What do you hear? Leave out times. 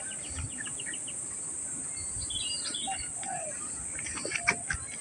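Small birds chirping and calling.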